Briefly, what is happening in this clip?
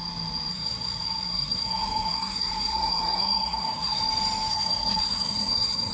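Electric multiple unit train braking to a stop.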